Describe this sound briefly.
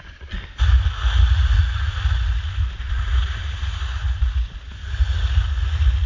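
Skiing downhill on soft spring snow: wind buffets the camera microphone in a loud, gusty rumble and the skis hiss over the snow.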